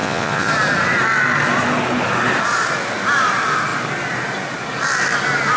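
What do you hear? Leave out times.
Crows cawing repeatedly, several harsh calls in three bunches, over a steady low background noise.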